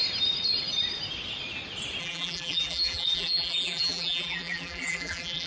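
Several songbirds singing at once, a dense stream of short chirps and whistles, over a faint steady background hiss.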